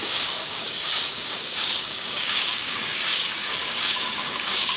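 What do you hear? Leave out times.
Glass-bottle beer and soft-drink filling and capping line running: a steady hiss with a rapid, regular run of light clicks and glass clinks.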